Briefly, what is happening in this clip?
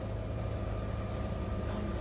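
Motorboat engine running steadily at cruising speed, with the rush of the churning wake over it.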